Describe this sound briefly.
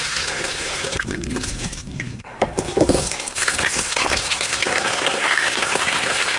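A run of cooking sounds.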